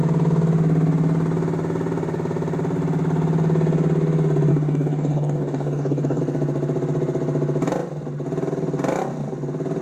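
KTM Duke 125's single-cylinder four-stroke engine running through its modified stock exhaust, idling steadily, then blipped three times near the end with quick rises and falls in revs.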